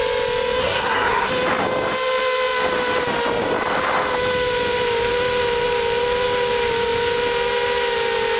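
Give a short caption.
The 2300 kV brushless motors and propellers of a 250-size FPV racing quadcopter whine steadily, picked up by its onboard camera. The pitch wavers slightly as the throttle changes.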